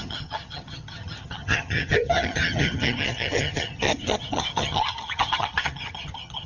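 Siberian husky puppy licking and mouthing a glass door: rapid wet squeaking and rubbing of tongue and teeth on the glass, louder from about one and a half seconds in, with several short pitched squeaks.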